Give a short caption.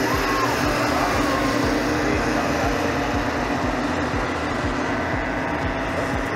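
Racing karts' engines heard from trackside as a distant pack: a steady drone, with a few faint rising and falling whines as they rev through corners.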